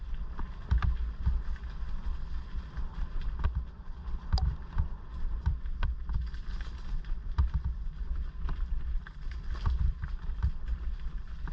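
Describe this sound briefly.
Rumble of wind and riding buffeting the helmet microphone, with the rattle and knocks of a Bafang mid-drive Orange Gyro electric mountain bike riding over a loose-stone track.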